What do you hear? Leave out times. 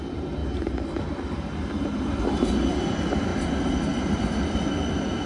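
Transtech Artic low-floor electric tram approaching and passing on street track.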